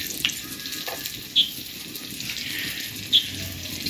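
Bolinho de chuva batter frying in hot oil, a faint steady bubbling sizzle, with a few light clicks of spoons against the pan.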